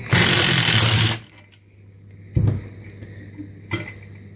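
Makita cordless driver running for about a second as it backs out a stuck Torx screw from an oxygen-concentrator compressor's cylinder head, followed by two light metal knocks as the head is lifted off.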